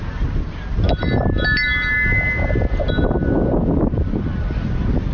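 A few chime strikes ringing out, beginning about a second in and dying away over the next few seconds, with wind rumbling on the microphone throughout.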